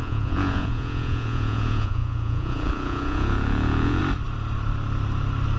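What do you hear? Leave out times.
Yamaha Raptor 700R quad's single-cylinder four-stroke engine, with its freshly repaired exhaust, pulling hard under way. The revs rise and drop again and again as it is worked up through the gears.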